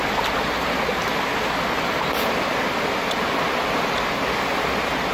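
Shallow stream rushing over rocks: a steady wash of water, with a few faint clicks on top.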